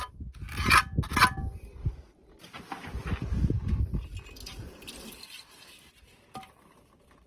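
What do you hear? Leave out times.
Steel trowel scraping and clinking in a run of short, irregular strokes as mortar is scooped off a board and pressed around an electrical box in a stone wall, setting the box in place.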